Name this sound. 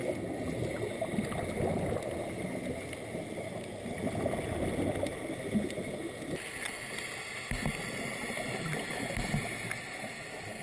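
underwater bubbles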